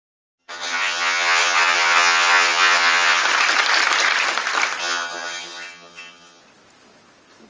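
Audience applauding, a dense patter of many hands clapping that starts abruptly about half a second in and dies away over the last few seconds.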